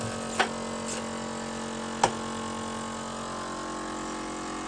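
Small electric bottling machine humming steadily as it runs to fill a gin bottle, with two short knocks.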